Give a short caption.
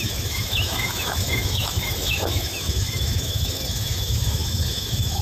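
Steady insect chorus, with a few short high chirps.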